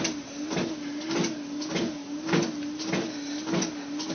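Treadmill running at 2 miles per hour under a walker: a steady motor hum that wavers with each step, and footsteps on the belt about one and a half times a second.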